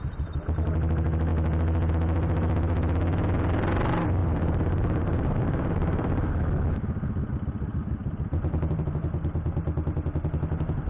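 Motorcycle engine running while riding through town traffic, its note steady at first and then pulsing. A short vehicle horn beep sounds near the end.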